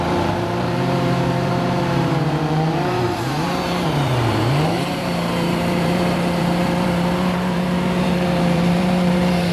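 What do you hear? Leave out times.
Chainsaws cutting through large log rounds, the engine pitch dipping as the chain bites into the wood and climbing again as it frees, over and over.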